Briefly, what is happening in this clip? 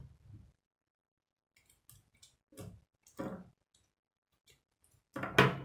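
K'nex plastic rods and connectors clicking and snapping together as they are handled, in scattered separate clicks.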